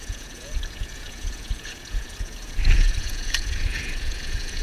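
Wind buffeting the microphone and choppy water slapping against a small boat's hull, with a louder rush about three seconds in and a single sharp click just after.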